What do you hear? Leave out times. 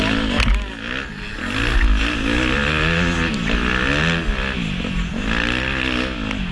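Motocross bike engine heard up close from the rider's helmet, revving up and dropping back again and again as the rider accelerates, shifts and brakes around the track, with a few sharp knocks.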